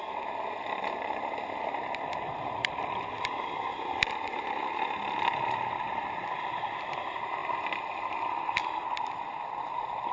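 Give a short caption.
Underwater sound picked up through a dive camera housing.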